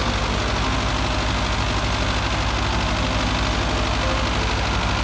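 Massey Ferguson 385 tractor's four-cylinder diesel engine running under heavy load as it tows a trolley stacked with potato sacks, a steady low throb.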